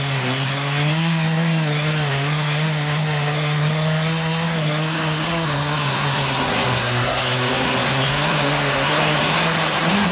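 International Harvester 1066 Super Farm pulling tractor's turbocharged diesel engine running flat-out under load as it drags the weight-transfer sled, a loud, steady drone. About ten seconds in, the engine revs up briefly and then winds down.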